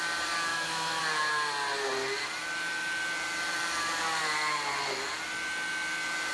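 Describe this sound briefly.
Oscillating 940 cast saw running on low speed, cutting a fiberglass arm cast by the in-and-out method.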